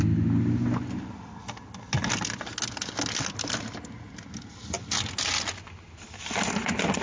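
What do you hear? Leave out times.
Packaged groceries and cardboard boxes being handled and pushed onto cabinet shelves: a run of light clicks and knocks.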